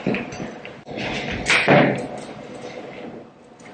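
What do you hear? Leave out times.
Small clicks and rustles of strappy heeled sandals and a clutch bag being handled.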